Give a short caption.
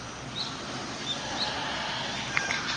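Water splashing and sloshing as a Malayan tapir moves its head in a pool.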